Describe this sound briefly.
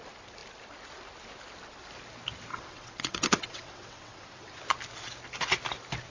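Crisp clicks and paper rustles of a sketchbook being handled and its cover lifted open, over a faint steady hiss.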